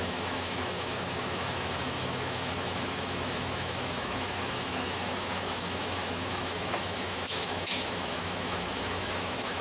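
Steady background hiss, with two light, sharp metallic ticks about three quarters of the way through as a small steel punch touches an AR-15 lower receiver while grease is dabbed onto its wear spots.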